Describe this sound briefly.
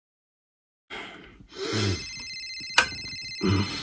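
Mobile phone ringtone ringing, with a man's two sleepy groans and two sharp clicks as he reaches for the phone.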